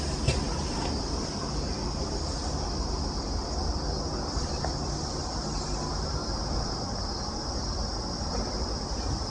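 Steady, high-pitched insect chorus of crickets, unbroken throughout. A couple of faint knocks come about half a second in and again near the end.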